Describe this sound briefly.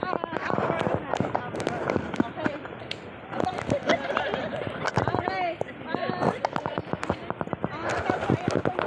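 Several people's voices talking, with quick runs of sharp clicks or pops through much of it.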